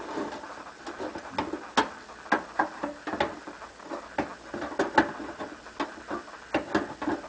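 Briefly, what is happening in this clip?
Zojirushi Home Bakery Mini bread maker's metal baking pan and its wire handle giving a run of light, irregular clicks and knocks as the pan is worked into place in the machine.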